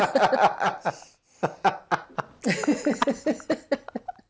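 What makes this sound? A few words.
laughter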